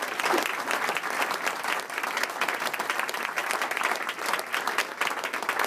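Many people applauding together: dense, even hand clapping.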